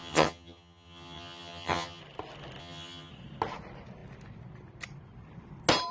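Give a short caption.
Pistol shots.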